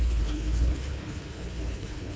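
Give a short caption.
Inside a moving trolleybus: a low, steady rumble of the ride.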